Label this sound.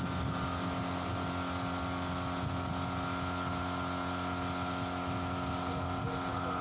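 air compressor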